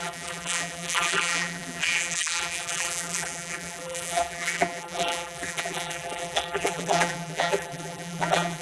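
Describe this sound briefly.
Hand work on wood: light clicks and knocks.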